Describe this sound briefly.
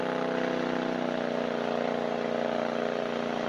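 The engine of a 6x6 amphibious ATV running under load as the machine churns through deep mud and water, with splashing.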